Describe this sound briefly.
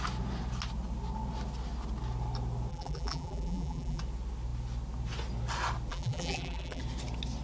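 A handful of small, sharp clicks and light scrapes from a metal pick tool and fingertips working a tiny plastic vent box and its photo-etched metal grille.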